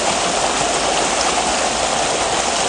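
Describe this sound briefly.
Pond water rushing steadily out through a breach dug by hand in a beaver dam: a continuous even gush as the pond drains.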